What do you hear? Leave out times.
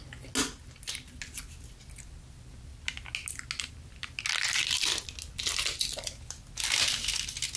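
Small ketchup packets being torn open and squeezed, and the foil lid peeled off a plastic dipping-sauce cup, with paper wrappers crinkling: irregular bursts of tearing and rustling.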